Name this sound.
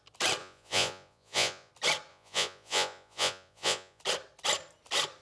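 drill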